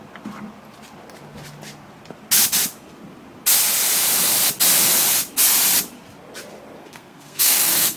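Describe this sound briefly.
Spray paint hissing in short bursts with sharp starts and stops.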